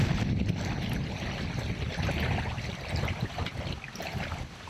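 River water running and trickling around a kayak, with wind buffeting the microphone in uneven low gusts.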